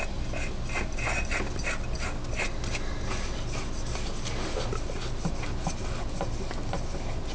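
New spin-on oil filter being screwed on by hand: scattered soft rubbing and light clicks of the canister turning on its threads and of the hand on it, over a steady low hum.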